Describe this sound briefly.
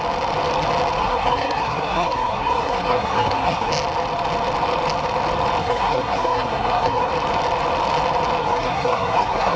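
Steady wind and road noise on a bike-mounted action camera riding at speed over asphalt: a constant rushing hum.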